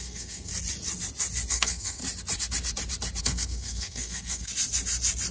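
Soft-bristle toothbrush brushed quickly over an Alcantara steering-wheel rim to fluff up the fibers: faint, rapid scratchy strokes, several a second.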